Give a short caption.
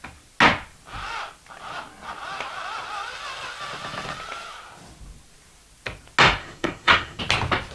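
Wooden construction and assembly sounds: irregular knocks and thunks of wood being handled and fitted together.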